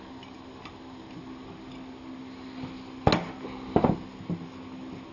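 Sharp metallic knocks and clinks of a hand tool and brake caliper parts handled on a workbench during caliper dismantling: two loud knocks a little under a second apart about three and a half seconds in, then a lighter one, over a steady low hum.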